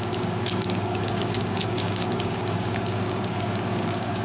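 Small clear plastic zip-lock bag crinkling with scattered faint clicks as it is handled and opened, over a steady low hum.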